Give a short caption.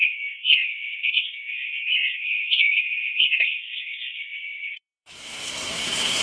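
A run of nature-sound samples from a white-noise sound machine.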